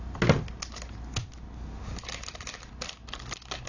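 Foil trading-card pack wrapper crinkling and tearing open under the fingers: two sharp knocks in the first second and a half, then a fast run of crackles.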